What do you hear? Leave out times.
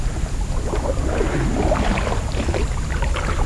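Kayak paddle strokes.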